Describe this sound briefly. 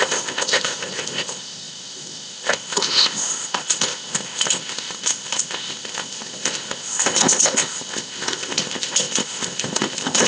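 Irregular small clicks, taps and scrapes of a screwdriver, a pick and fingers handling the metal and plastic parts of an opened Pfaff hobby 4260 sewing machine.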